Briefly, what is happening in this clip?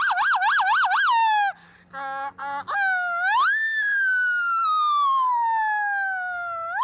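A boy imitating police and emergency sirens with his voice, hands cupped around his mouth. There is a slow falling wail.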